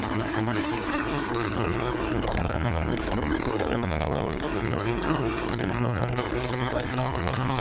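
XD Group C Ford Falcon's 351 Cleveland V8 racing engine pulling hard in one gear, its pitch rising slowly and steadily. It is heard loud from the car's front bumper.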